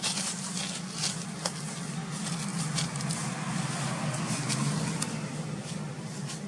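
A steady low motor drone, like an engine running nearby, growing a little louder toward the middle and easing off near the end, with scattered light crackles and ticks over it.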